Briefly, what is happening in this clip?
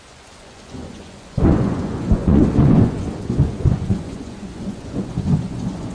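Thunderstorm: steady rain hiss.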